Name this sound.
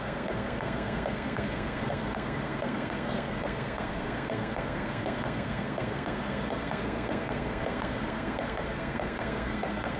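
electrical contact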